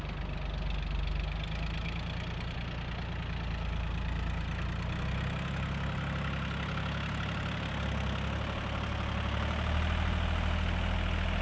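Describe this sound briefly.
Farm tractor's diesel engine running steadily as it pulls a laser land leveler. It grows fainter as the tractor moves away across the field.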